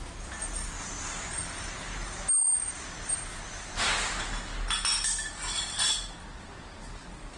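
Metal flushing canister being unscrewed from its gauge head, with handling noise, a short hiss about three and a half seconds in, then several metallic clinks.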